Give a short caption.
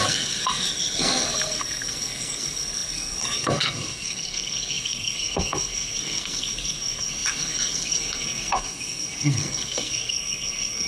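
Steady high-pitched cricket chirring with other insect trills coming and going, over a faint background, broken by scattered light clicks and knocks.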